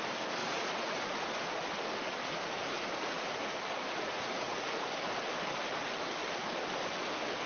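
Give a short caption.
River rapids: whitewater rushing steadily over rocks.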